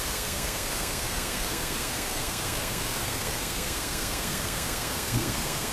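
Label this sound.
recording noise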